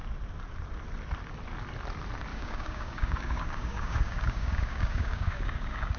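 Steady outdoor noise: a gusty low rumble of wind on the microphone under an even crackling hiss.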